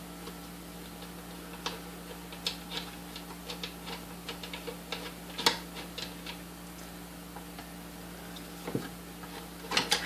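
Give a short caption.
A screwdriver clicking and scraping irregularly against metal parts inside a stand mixer's metal motor housing as the field coil is unscrewed, with a few sharper clinks, over a steady low hum.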